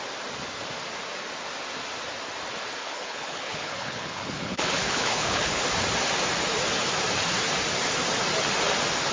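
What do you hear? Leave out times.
Waterfall's steady rush of falling water.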